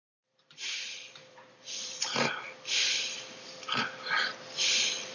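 Silence for about a second, then faint room tone with a steady hum, several soft hisses spaced a second or two apart, and a few sharp clicks.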